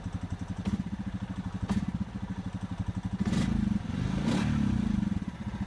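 A brand-new Honda Rancher 420 ATV's single-cylinder engine idling steadily, with two short blips of the throttle past the middle. Two sharp clicks come earlier, about one second apart.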